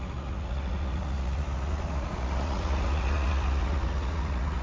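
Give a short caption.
City street traffic with one road vehicle passing close by.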